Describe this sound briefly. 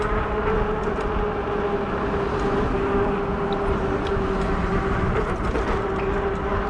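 Modded fat-tire e-bike underway.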